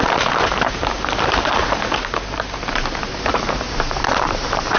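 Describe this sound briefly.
Camping gear being handled and set out.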